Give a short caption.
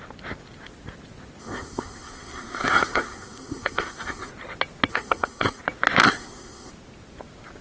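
Irregular close clicks, scrapes and crunches from a camera worn on a German Shepherd as the dog moves, the camera knocking and rubbing against its fur and harness.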